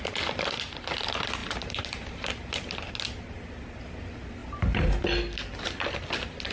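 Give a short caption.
Pancake mix packaging being handled: the cardboard box and its plastic inner bag crinkling and rustling in bursts as the powder is poured into a glass bowl.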